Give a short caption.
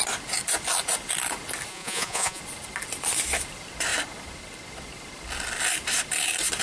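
Scissors snipping into card stock in quick runs of short cuts, trimming small glue tabs, with paper rubbing and rustling between cuts.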